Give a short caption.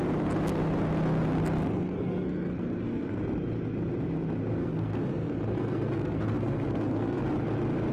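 Dirt-track race car's engine running hard at race pace, heard from inside the cockpit, loud and continuous. Its note shifts and the noise grows harsher and brighter at times as the car goes around the oval, with a few sharp clicks over it.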